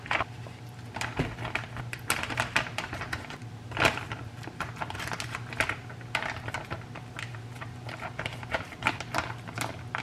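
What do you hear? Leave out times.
A few faint eating sounds.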